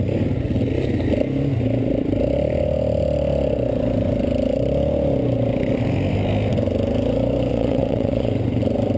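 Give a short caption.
ATV (quad bike) engine running on the move, its pitch rising and falling repeatedly with the throttle as the quad rides along a snowy track.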